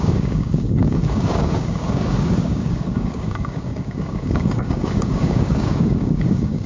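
Wind rushing and buffeting over a pole-held camera's microphone as a skier moves downhill, mixed with the hiss of skis sliding on snow.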